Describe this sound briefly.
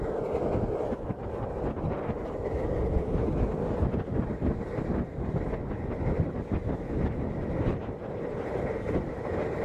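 Skateboard wheels rolling on rough, cracked asphalt: a steady, loud rumble.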